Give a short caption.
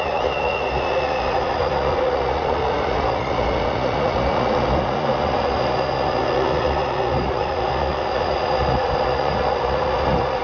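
Motorcycle engine running under way, its pitch drifting slowly down and back up as road speed changes, over a steady low rumble.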